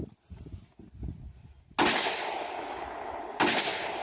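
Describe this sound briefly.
Four gunshots in two pairs.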